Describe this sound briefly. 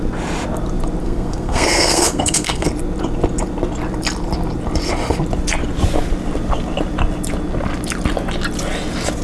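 Close-up eating sounds: chewing and biting on noodles and braised chicken.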